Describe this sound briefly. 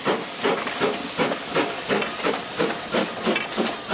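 Narrow-gauge steam tank locomotive pulling away.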